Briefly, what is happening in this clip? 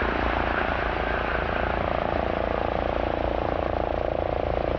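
Boeing 787 jet engines running at high power as the airliner moves along the runway, a steady jet noise that grows slowly louder.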